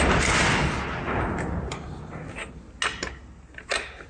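Gloved hands fitting a two-jaw gear puller and a large adjustable wrench onto an engine's timing belt pulley: rustling handling noise with small metal clinks, then two short sharp metallic clicks about three and four seconds in.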